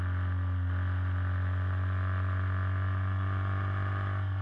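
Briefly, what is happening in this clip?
In-car sound of a Formula Vee's air-cooled Volkswagen flat-four racing engine running hard at a steady high pitch.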